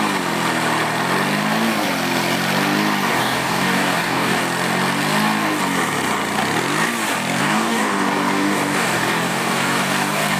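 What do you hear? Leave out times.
Two-stroke Suzuki engine on a 17-inch Toro push mower running while cutting grass. Its pitch wavers up and down as the blade takes load.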